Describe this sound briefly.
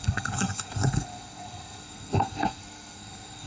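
Computer keyboard keystrokes and mouse clicks.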